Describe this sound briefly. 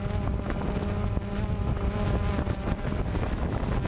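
Wind rumbling on the camera microphone.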